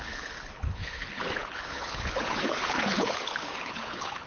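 River water sloshing and splashing around a keep net as hands lift a fish out of it, with a few louder splashes in the middle.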